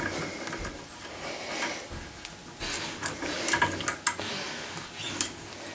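Hand tap turned by a small T-handle tap wrench inside a tapping guide's steel sleeve, cutting a 1/4-20 thread: quiet, irregular metallic clicks and ticks as the handle is turned and regripped.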